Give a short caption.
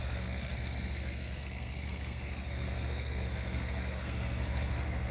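Diesel tractor engine running steadily at working speed, driving a Sharif wheat thresher through the PTO, with the steady whir and hiss of the thresher's drum and fan as it threshes wheat.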